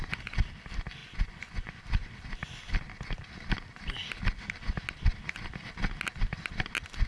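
Footfalls of a runner on a spruce-forest floor, picked up by a chest-mounted camera: a steady running rhythm of dull thuds, with sharp cracks of twigs and brush underfoot.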